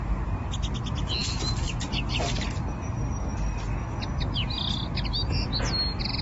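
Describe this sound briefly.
Wild songbirds chirping and singing in short, overlapping phrases.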